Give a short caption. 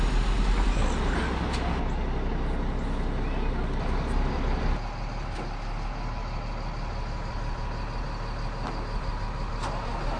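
Heavy diesel engines running steadily: a stuck dump truck and a wheel loader working to tow it out of loose sand.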